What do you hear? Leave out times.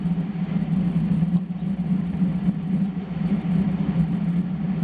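Steady riding noise of a road bicycle in a racing bunch, heard through a handlebar-mounted camera.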